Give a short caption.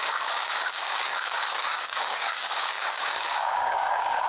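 Coffee beans being hand-ground in a Comandante X25 Trailmaster, its polymer body carrying a steady gritty crunching of beans through the burrs.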